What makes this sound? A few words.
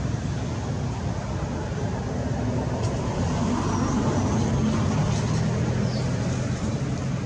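engine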